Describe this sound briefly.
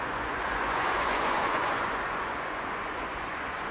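Street traffic: a steady wash of car engines and tyres with a low rumble underneath.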